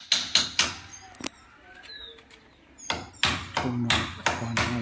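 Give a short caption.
Hammer blows on a window frame.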